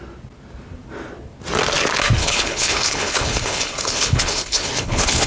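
Paper being handled, rustled and crumpled. It starts about one and a half seconds in as a dense, irregular rustle with many sharp crackles.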